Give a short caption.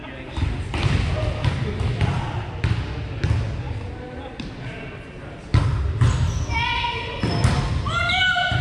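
Volleyball play on a hardwood gym court: repeated sharp smacks of the ball off players' hands and forearms and bounces on the floor, among the players' calls and chatter, echoing in the large hall.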